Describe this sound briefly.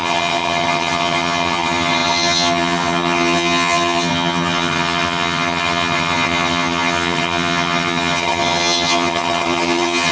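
CNC milling machine spindle running steadily while a small end mill cuts a brass plate under coolant spray.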